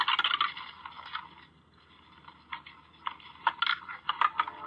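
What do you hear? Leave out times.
Deer feeding at a feeder trough, heard through a small speaker: irregular clusters of rapid clicking and scraping as muzzles, feed and antlers knock against the trough. A faint steady low hum runs underneath.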